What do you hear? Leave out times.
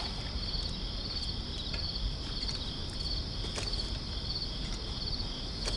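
Crickets chirping in a steady, evenly pulsing night chorus.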